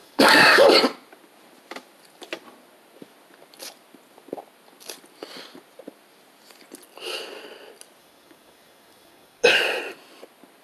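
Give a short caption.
A man chewing food with small wet mouth clicks.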